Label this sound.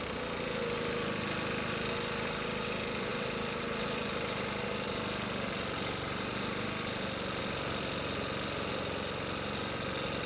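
leaf blower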